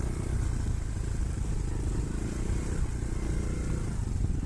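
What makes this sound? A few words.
motorcycle engine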